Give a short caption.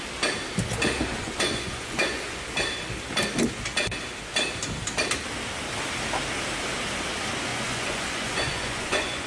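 Irregular clicks and knocks of hands working metal and plastic parts on a stripped pickup steering column, including locking pliers.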